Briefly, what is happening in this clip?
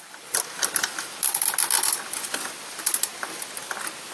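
Plastic cable tie being pulled tight through its ratchet head.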